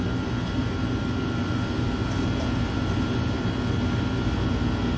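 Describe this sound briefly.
Steady hum of commercial bakery equipment, fans and refrigeration, with several constant low tones. A few sharp clicks and knocks stand out.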